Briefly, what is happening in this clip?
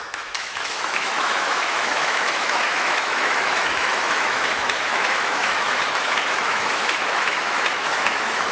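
Audience applause breaks out all at once and runs on steadily.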